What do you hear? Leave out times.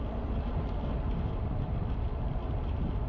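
Low, steady rumble of wind on the microphone and rolling noise while riding a bicycle.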